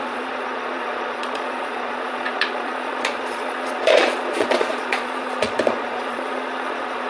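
A few light clicks and taps of a small plastic measuring spoon against a steel pan as garam masala is sprinkled in, the loudest a little over three and a half seconds in. Under them runs the steady hum of an induction cooktop.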